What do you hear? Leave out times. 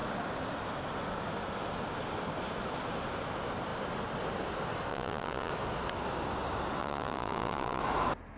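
Steady rush of river water pouring over a weir and churning into white water below.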